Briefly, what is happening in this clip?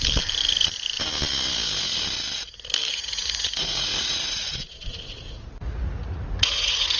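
Angle grinder with a thin abrasive disc grinding the cutters of a chainsaw chain on its bar.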